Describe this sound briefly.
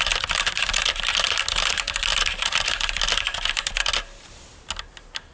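Typing on a Motospeed CK101 tenkeyless mechanical keyboard with Outemu red linear switches and double-shot ABS keycaps.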